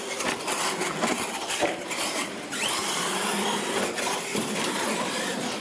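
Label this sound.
RC truck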